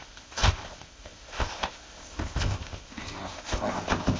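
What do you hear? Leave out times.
Cardboard box handled and its lid lifted away: scraping cardboard, irregular knocks and a few dull thumps.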